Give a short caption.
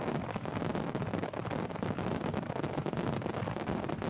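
Aerial fireworks bursting in a dense barrage, a near-continuous crackle of sharp reports.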